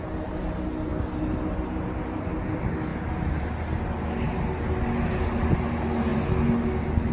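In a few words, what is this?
traffic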